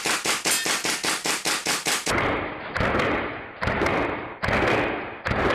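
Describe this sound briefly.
Army R601-3 Combat Master Alpha gas blowback airsoft pistol: a few sharp clicks of the mechanism.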